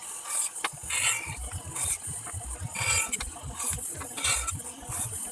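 RYU band saw running and cutting through a wooden plank, its high hissing cut noise swelling and fading over and over as the board is fed into the blade.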